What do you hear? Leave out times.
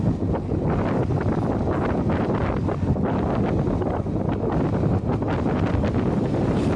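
Wind rushing over the microphone with continual rattling and knocking as a bicycle rides over a rough, rutted dirt track.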